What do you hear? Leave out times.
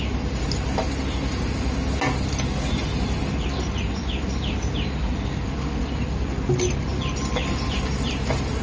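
Hands kneading stiff flour dough in a steel bowl, quiet over a low steady hum.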